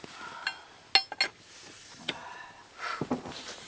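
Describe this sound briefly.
Metal hand tools and parts clinking and knocking while working on a 4x4's front wheel hub and axle shaft.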